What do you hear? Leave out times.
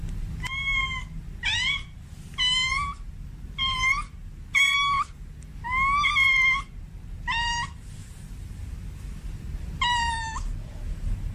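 Tomcat in heat meowing repeatedly, calling for a female.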